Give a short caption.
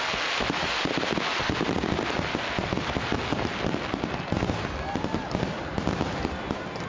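Starmine fireworks barrage: many aerial shells bursting in rapid succession, a dense run of bangs.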